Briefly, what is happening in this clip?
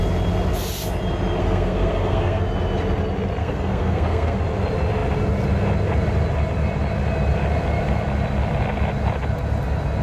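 Diesel-electric locomotives, a Norfolk Southern GE unit and a Union Pacific unit, running steadily as they pass slowly at close range.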